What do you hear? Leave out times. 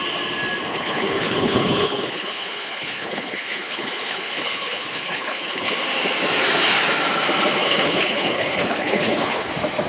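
Class 345 electric multiple unit pulling out and passing close by: a steady electric whine from its traction equipment over wheel and rail noise, with a run of sharp clicks as the wheels cross rail joints.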